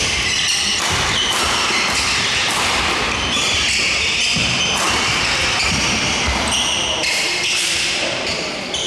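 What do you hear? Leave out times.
Badminton doubles rally on a wooden court in an indoor sports hall: rackets striking the shuttlecock, with shoes squeaking and thudding as players move.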